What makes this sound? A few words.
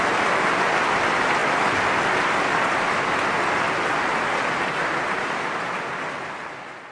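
applause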